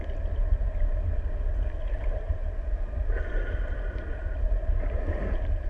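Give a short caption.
Underwater sound picked up by a camera in its waterproof housing: a steady low rumble with a few steady humming tones.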